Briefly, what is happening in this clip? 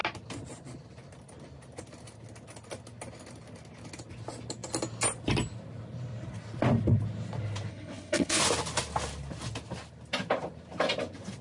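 Scattered metal clinks and clatter as wrenches and turbocharger housings are handled and set down on a workbench during disassembly.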